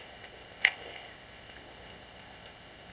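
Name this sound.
knocks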